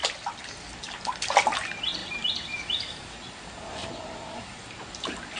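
Water splashing and sloshing in a shallow plastic kiddie pool as a dog and a baby move about in it, in short irregular splashes. A bird chirps three short notes in the background about one and a half seconds in.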